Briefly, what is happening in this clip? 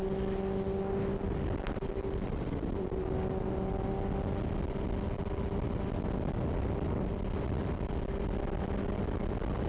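A vehicle engine running at road speed under a loud, steady rush of wind noise.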